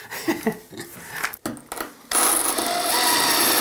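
A cordless drill starts a little past halfway in and runs steadily, its glass-and-tile bit boring into ceramic wall tile. Before it come a few short clicks and knocks.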